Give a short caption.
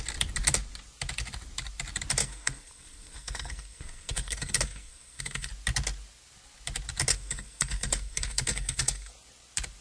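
Computer keyboard being typed on: runs of quick keystrokes in bursts, broken by short pauses between phrases.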